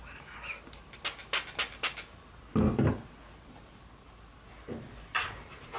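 Hand-held plastic squirt bottle spraying water in a quick run of about five short squirts, about a second in, to soak a nose strip. A single louder puff follows about halfway through.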